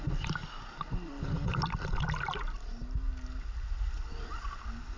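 Water slapping and gurgling against a camera held at the sea surface, with a steady low rumble and a few sharp splashy knocks about half a second and two seconds in. Short low calls from the sea lion colony on the rocks come through now and then.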